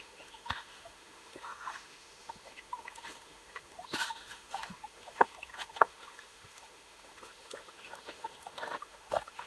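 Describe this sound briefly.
Footsteps on a rocky dirt trail: irregular short crunches and scuffs of loose stones and gravel underfoot.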